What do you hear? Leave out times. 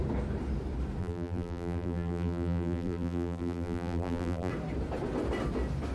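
Passenger train running along the track, heard from inside the carriage: a steady rumble with the rattle and click of the wheels over the rails.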